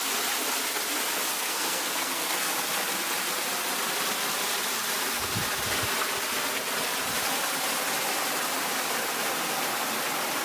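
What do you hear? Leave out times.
Steady rushing and splashing of water from a swimming pool's waterfall cascade.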